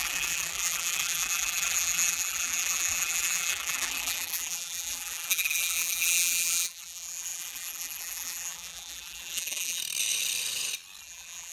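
DeWalt angle grinder running on power from solar panels, its motor giving a steady high whine. The whine drops sharply about six and a half seconds in and again near the end, picking up again each time.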